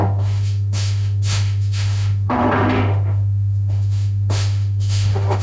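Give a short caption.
A person moving about a kitchen: soft shuffling footsteps and small handling noises.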